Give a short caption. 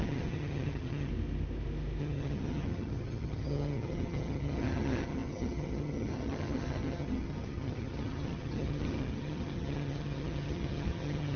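Deve Schindler hydraulic elevator car travelling in its shaft, heard from inside the cab.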